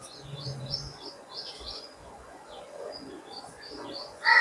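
Birds chirping faintly, then a run of loud, harsh, repeated bird calls near the end.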